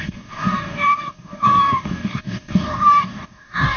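Girls' voices calling out in a string of long, high-pitched, drawn-out shouts, over a low murmur of adult voices.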